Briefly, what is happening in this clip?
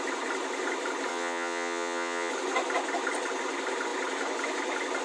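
An engine idling steadily.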